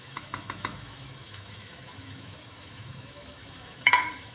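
Tomatoes and onions in oil sizzling faintly and steadily in a cooking pot. About half a second in there are four light taps of the spice spoon, and about four seconds in a metal measuring spoon clinks down sharply on a stone counter with a short ring.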